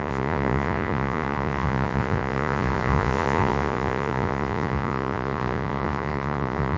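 Steady outdoor rumble of wind on the microphone mixed with road traffic on the highway bridge alongside, with a faint engine tone passing through the middle.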